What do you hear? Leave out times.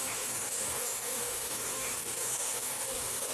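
Tormach CNC mill drilling aluminium, its coolant nozzle hissing steadily over the running spindle.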